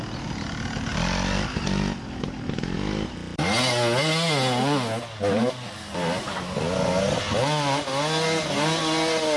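Off-road motorcycle engine running. After a cut about three and a half seconds in, a bike revs hard up and down over and over, the throttle worked under load as it climbs a steep muddy slope.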